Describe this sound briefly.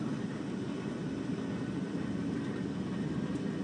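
Small airliner's engines at takeoff power, heard from inside the cabin during the takeoff roll and lift-off.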